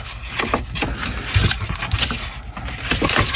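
A sheet of patterned paper being handled and refolded by hand: irregular soft rustles, rubs and light taps as flaps are folded and tucked under, with a busier cluster near the end.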